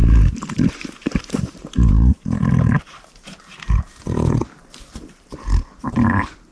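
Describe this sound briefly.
A mother ewe with her newborn lamb: a string of short, low sheep calls, about a dozen in all.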